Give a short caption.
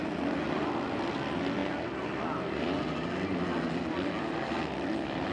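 Motocross bike engines revving on a dirt track. Their pitch rises and falls as the throttle opens and closes.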